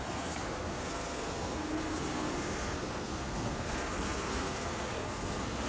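Freight train of ethanol tank cars rolling steadily past: a continuous noise of steel wheels running on the rails, with no distinct rhythm of joints.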